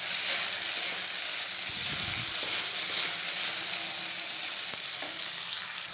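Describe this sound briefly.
Sweet zarda rice sizzling in a kadhai while a wooden spatula stirs and scrapes it, the sugar syrup cooked almost dry.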